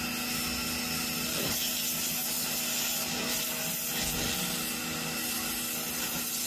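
Total TGT11356 1800 W electric pressure washer running, its high-pressure jet hissing steadily against a motorcycle's spoked front wheel and tyre, with a steady hum from the machine underneath.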